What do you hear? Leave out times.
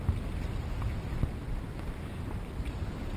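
Kayak paddling through choppy sea water, heard faint and muffled: a steady low rumble of wind and water with scattered sharp ticks and splashes from paddle strokes and waves slapping the hull.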